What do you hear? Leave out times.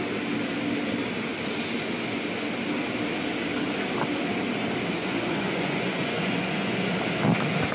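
Automatic car wash machinery running steadily, with cloth brushes sweeping and slapping across the car.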